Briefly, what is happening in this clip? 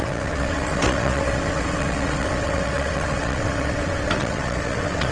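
Komatsu mini excavator's diesel engine running steadily with a steady whine, while the bucket digs soil and rubble, giving occasional sharp knocks.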